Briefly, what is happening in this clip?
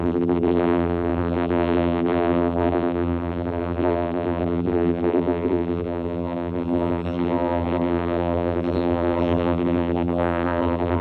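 Qantas Airbus A330-300 jet airliner's twin turbofans on final approach to land, a steady jet rumble.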